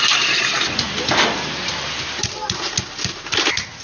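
Water pouring from a bucket into a large aluminium wok, splashing and fading. About two and a half seconds in, it gives way to a quick run of sharp knocks, about three a second: a stone pounding spice pieces on a wooden board.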